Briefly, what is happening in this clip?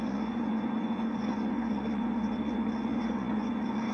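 Steady room tone: a constant low hum with an even hiss underneath, no speech.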